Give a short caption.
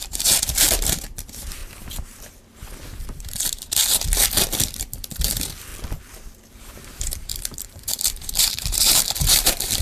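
Trading cards being slid and flipped over one another by hands in nitrile gloves: dry rustling and scraping of card stock in uneven spurts, with a few louder scrapes.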